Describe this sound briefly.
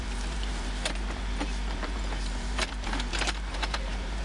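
Backhoe loader's diesel engine running steadily under load as the rear bucket digs out a tree stump, with scattered knocks and cracks of roots, branches and debris being torn and shifted.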